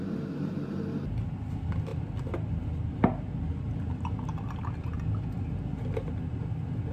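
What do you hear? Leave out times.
Milk pouring over ice cubes in a ceramic mug, with a few sharp knocks and a run of small clicks from the ice, over a steady low hum.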